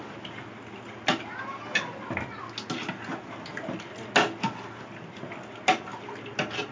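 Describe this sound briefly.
Metal ladle knocking and scraping against the inside of a metal cooking pot as chicken pieces in spices are stirred, in irregular clinks.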